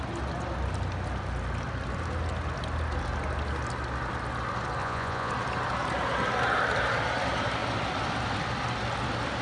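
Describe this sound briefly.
Model train running along its track.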